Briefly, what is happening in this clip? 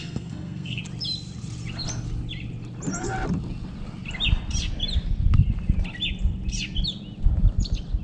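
Small birds chirping and calling throughout.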